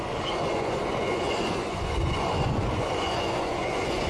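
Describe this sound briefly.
Container freight train's loaded flat wagons rolling past close by at speed: a loud, steady rush of wheel and rail noise with the clatter of wheels over the rail joints and faint high ringing from the wheels that comes and goes.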